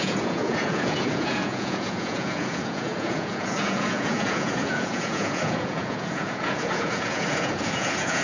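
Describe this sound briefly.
Empty gondola cars of a slow freight train rolling past, their wheels clacking over the rail joints.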